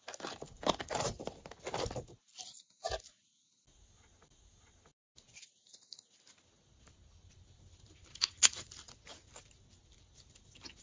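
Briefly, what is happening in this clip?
Glossy slime being worked by hand, giving sticky crackling and clicking.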